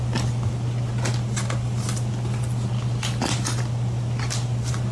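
Trading cards being slid into thin plastic penny sleeves: faint, scattered plastic rustles and light clicks, the loudest about three and a half seconds in, over a steady low hum.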